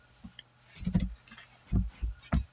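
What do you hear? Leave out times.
Computer keyboard typing.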